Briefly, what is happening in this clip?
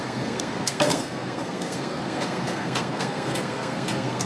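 Metal tongs clinking against stainless steel bowls while shredded onion and vegetables for kakiage are portioned onto a scale: a few sharp clinks.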